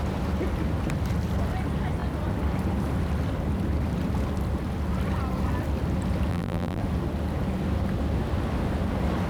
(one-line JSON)
{"title": "花瓶岩, Hsiao Liouciou Island - Small beach", "date": "2014-11-01 09:46:00", "description": "In the small coastal, Sound of the waves, Tourists, Cruise whistle\nZoom H2n MS +XY", "latitude": "22.36", "longitude": "120.38", "altitude": "2", "timezone": "Asia/Taipei"}